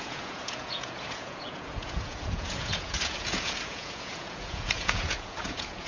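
Hand secateurs snipping grapevine stems, with a few short sharp clicks, and the vine's leaves rustling as the cut piece is pulled away.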